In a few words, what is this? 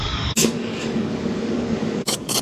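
spray can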